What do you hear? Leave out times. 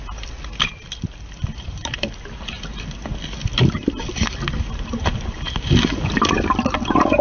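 Underwater sound picked up by a diver's camera: muffled water noise that swells louder a few times.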